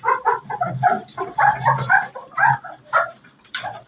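A litter of young Caucasian shepherd (volkodav) puppies whimpering and yipping in short, high cries, several at a time, while they are bottle-fed.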